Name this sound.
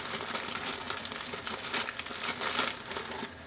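plastic packet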